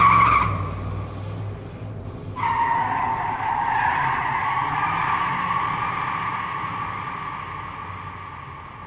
Multiple sounds combined to created the actions of a car being stolen off the street. Car window broken, door opened and closed, attempt to start engine, engine starting and doing a burnout as it speeds away.
car-jacking, engine-start, theft, tires-squeal